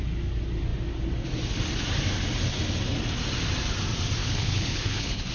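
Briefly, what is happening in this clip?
High-pressure water jets of a Ryko Radius touchless car wash spraying onto a van, heard from inside the cabin.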